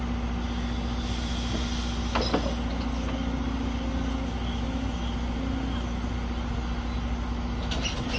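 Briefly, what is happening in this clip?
Hydraulic excavator carrying a vibratory pile driver, running with a steady low drone and a constant mid-pitched hum.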